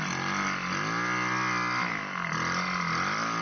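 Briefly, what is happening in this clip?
A snow bike's engine (a dirt bike on a single-ski track conversion) revving up and down again and again as it works through deep powder.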